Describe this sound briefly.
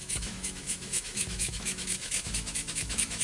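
Scissors snipping through fibrous sound-deadening fabric.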